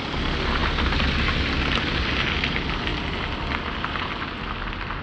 Sound effects > Vehicles
vw caddy
Sound of a combustion engine car passing, captured in a parking lot in Hervanta in December. Captured with the built-in microphone of the OnePlus Nord 4.